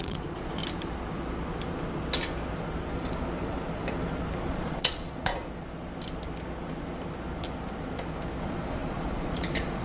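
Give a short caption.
Hand ratchet wrench clicking and steel tools clinking against the exhaust fittings as the exhaust pipe bolts are worked loose. The sharp clicks come irregularly, in short clusters, over a steady background hum.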